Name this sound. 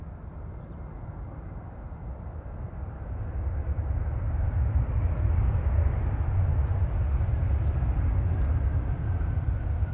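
jet engine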